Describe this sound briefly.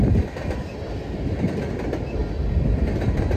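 Freight train cars rolling past close by, wheels clicking in a steady rhythm over the rail joints.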